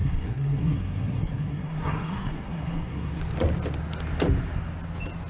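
A low, steady hum of an idling vehicle, then two sharp clacks under a second apart as the service van's door is unlatched and opened, the second one louder.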